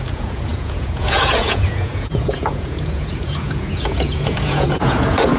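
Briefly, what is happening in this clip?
Water trickling and pouring.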